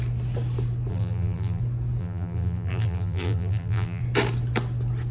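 Boy eating spaghetti with a fork: quiet chewing with small mouth and fork clicks, two sharper clicks about four and a half seconds in. A steady low hum runs underneath.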